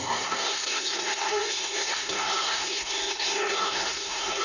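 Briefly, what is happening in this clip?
Electric woodworking power tool running and cutting wood, its motor pitch sagging and recovering again and again as it takes the load.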